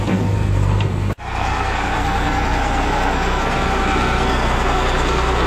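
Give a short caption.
JCB 3DX backhoe loader's diesel engine running under load as its front loader bucket is raised.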